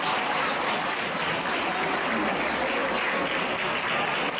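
Audience applauding steadily after a string ensemble's performance.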